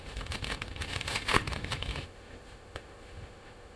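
Wrapper of a Donruss Elite Extra Edition baseball card pack crinkling and tearing as it is ripped open by hand, busiest in the first two seconds, then a few lighter rustles.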